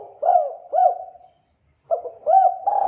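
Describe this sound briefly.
Spotted dove (tekukur) cooing.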